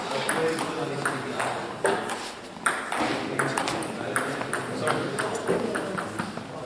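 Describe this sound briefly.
Table tennis ball clicking back and forth off bats and table in quick rallies.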